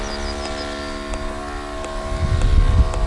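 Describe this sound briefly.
Seagull Harrier RC model plane's SC 108 engine, turning a 14×8 propeller, running steadily in flight.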